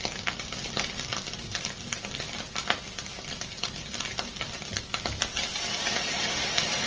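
Rice frying in oil in a hot stainless-steel pan, sizzling with many small crackles. About five seconds in, the sizzle turns into a louder, steadier hiss.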